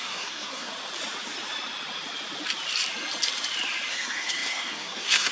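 Steady outdoor background hiss among trees with a few faint clicks; a little after two and a half seconds in, a thin high call falls in pitch and then holds for about a second, and a sharp click stands out near the end.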